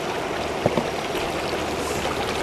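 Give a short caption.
Shallow creek water flowing steadily over rocks, with a few short sharp clicks and small splashes as a plastic gold pan is worked in the current.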